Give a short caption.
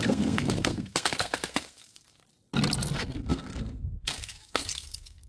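A run of bottles and jars dropped from a height smashing on a board and paving.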